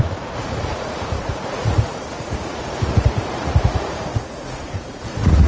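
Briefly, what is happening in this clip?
Wind buffeting the microphone in irregular gusts, with a steady rustle.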